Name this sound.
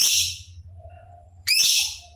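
lovebird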